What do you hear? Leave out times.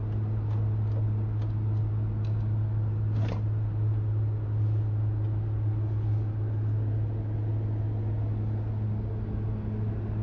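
A steady machine hum, a low drone with overtones, with scattered light clicks and clinks of a screwdriver and screws as a refrigeration unit's condenser is unfastened and handled.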